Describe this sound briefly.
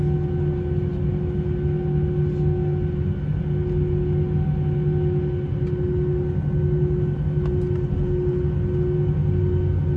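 Cabin noise of an Airbus A319-132 taxiing on the ground: its IAE V2500 engines at idle and the cabin air system make a steady hum with a constant tone and a slow throb in the low hum.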